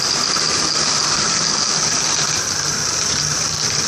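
Model diesel locomotive running along the layout's track: a steady rolling whir of motor and wheels on rails with a faint low hum and a few light clicks.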